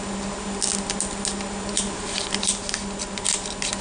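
Irregular sharp snips and crinkles of a trading-card pack's wrapper being cut and opened, a dozen or so crisp clicks spread unevenly over a steady low hum.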